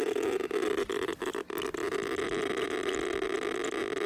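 Berthold LB 1210B radiation monitor's loudspeaker clicking so fast, somewhere between 120 and 200 counts a second, that the clicks run together into a steady crackle. The rate is about ten times the 18–20 counts a second of background and marks a uranium-bearing piece of copper shale.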